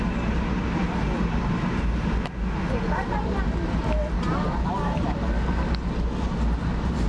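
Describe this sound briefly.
Moving passenger train heard from inside the carriage: a steady low rumble that runs on without a break, with other passengers' voices faintly underneath.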